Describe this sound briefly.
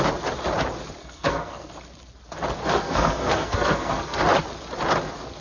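Snow being pushed off the fabric roof of a canopy tent with a long-handled snow brush.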